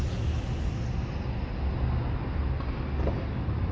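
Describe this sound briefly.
Steady road traffic: a continuous low rumble of passing cars under a softer hiss.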